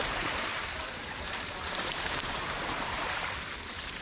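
Cyclocross bike tyres rolling and splashing through a shallow muddy puddle, with surges of spray near the start and again about two seconds in.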